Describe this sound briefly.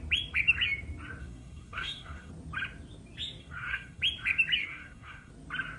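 Red-whiskered bulbul singing: short, quick notes strung into brief phrases, repeated with short pauses.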